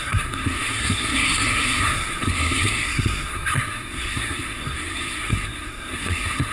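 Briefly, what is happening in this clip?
Skis running through powder snow, a steady hiss broken by frequent, irregular sharp knocks.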